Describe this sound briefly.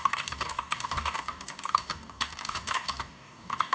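Typing on a Marvo Scorpion KG901 tenkeyless mechanical keyboard with clicky blue switches: fast runs of key clicks broken by short pauses.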